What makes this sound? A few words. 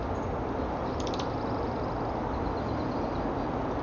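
bird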